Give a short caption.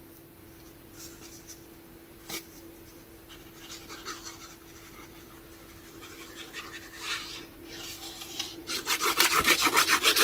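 Paper and card stock handled with soft rubs and scratches.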